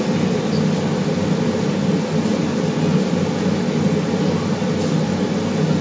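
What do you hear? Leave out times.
Kitchen extractor hood fan running with a steady hum that does not change, and a few light clicks now and then.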